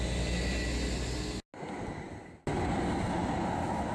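Electric tram running along its track: a steady hum with a faint whine. After a sudden break of about a second, an Alstom TFS tram comes past close by with louder running noise.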